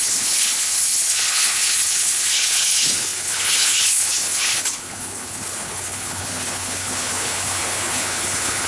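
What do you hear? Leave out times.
Double-headed steam locomotives C61 20 and C57 180 starting a train, hissing steam from the open cylinder drain cocks and chuffing as they pull away.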